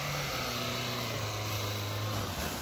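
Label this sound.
engine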